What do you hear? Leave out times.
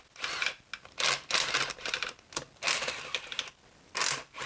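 A hand ratchet on a long extension loosening oil pan bolts.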